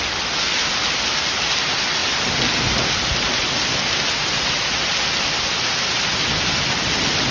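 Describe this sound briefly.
Heavy rain mixed with hailstones falling on paving and plants, a dense steady hiss.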